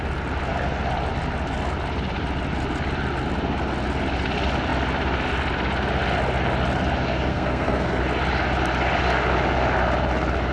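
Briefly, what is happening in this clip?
Military helicopter flying, a steady loud drone of rotor and turbine noise with low steady tones underneath.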